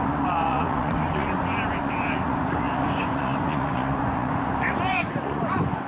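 Scattered short shouts and calls from people on and around a rugby pitch over a steady outdoor hiss, with more calls near the end. A steady low hum runs underneath and stops about five seconds in.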